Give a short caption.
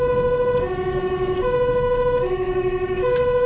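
Fire engine's two-tone siren alternating steadily between a high and a low note, heard from inside the cab over the low rumble of the truck's engine and road noise.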